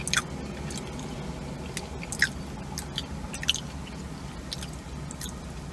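A person chewing a sticky sesame seed cookie: faint, scattered mouth clicks and ticks over a steady low hum.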